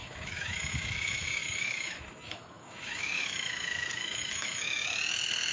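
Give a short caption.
Kabolite radio-controlled excavator running, a continuous high whine whose pitch rises and falls as it tracks and moves its boom. The whine cuts out briefly a few times.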